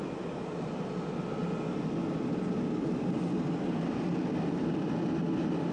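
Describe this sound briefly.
Steady in-flight cabin noise of a Boeing 787 Dreamliner heard from inside the lavatory.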